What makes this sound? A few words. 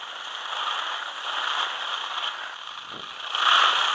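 skiing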